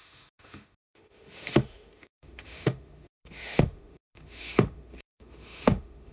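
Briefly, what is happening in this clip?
Books handled on a shelf: light taps and one thud as paperbacks are stacked.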